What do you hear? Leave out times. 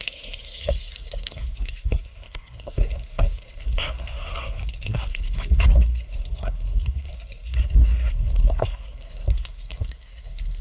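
Water sloshing and bubbling around an underwater camera, with dull low thumps as the swimmer moves near the surface.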